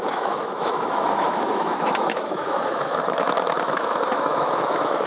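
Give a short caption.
Skateboard wheels rolling over rough concrete: a continuous gritty rumble with occasional sharp clicks.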